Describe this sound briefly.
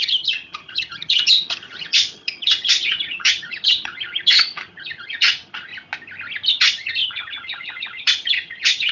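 Young male budgerigar chattering and warbling without pause, a fast stream of chirps, clicks and squeaky notes. This is a courtship warble directed at a cockatiel.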